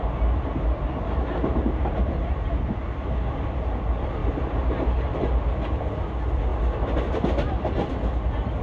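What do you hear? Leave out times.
ICF passenger coaches running along the track at speed: a steady wheel-on-rail rumble, with a few faint clicks over rail joints.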